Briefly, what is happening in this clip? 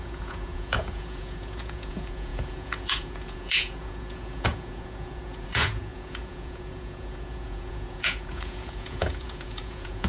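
A plastic calculator clicking and cracking under the metal spikes of track shoes as weight presses down on it. The snaps are sharp and irregular.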